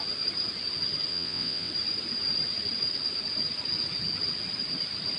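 Insects droning: one steady, unbroken high-pitched note over a faint hiss.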